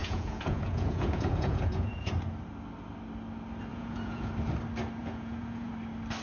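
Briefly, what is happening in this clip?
Rear-loader recycling truck idling with its diesel engine.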